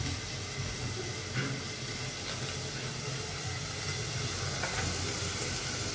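Steady sizzling hiss of chopped onion, capsicum and carrot cooking in butter in a lidded pot, softening in their own juices with no water added. A faint click or two sounds during it.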